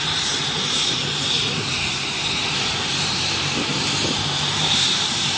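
Helicopter running on the ground, a steady engine whine over a continuous low rumble.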